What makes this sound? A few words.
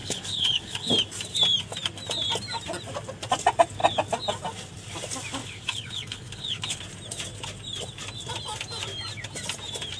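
chicken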